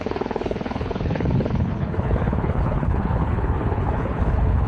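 MV-22 Osprey tiltrotor flying in helicopter mode, its two proprotors making a steady, rapid rotor beat with a deep engine rumble beneath.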